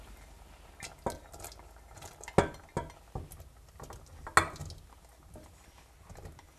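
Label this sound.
cookware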